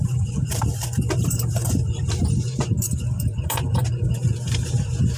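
A steady low mechanical hum, like an engine running, with scattered short clicks and clinks over it.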